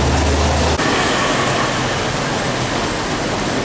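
Steady rain falling on a wet city street, an even hiss throughout. A low hum underneath stops abruptly about a second in.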